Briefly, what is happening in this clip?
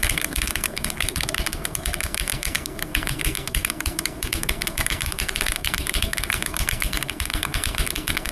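Heavy typing on an AKKO ACR Pro Alice Plus mechanical keyboard with lubed Akko Crystal switches, a PC plate, gasket socks, case foam and ASA-profile keycaps: a fast, dense stream of keystrokes.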